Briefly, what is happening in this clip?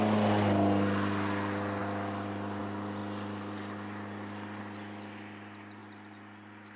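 Rally cars driving past on the road one after another.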